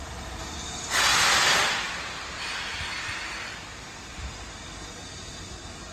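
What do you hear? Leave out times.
Steam locomotive No. 70000 Britannia, a BR Standard Class 7 Pacific, pulling away.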